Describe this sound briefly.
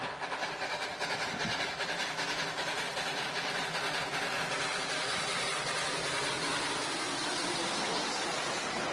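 Narrow-gauge train running along the track.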